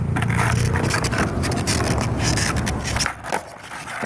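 Skateboard wheels rolling on asphalt with a steady rumble and scattered clicks. A little over three seconds in come two sharp clacks as the board hits the pavement in a 180 attempt, and then the rolling stops.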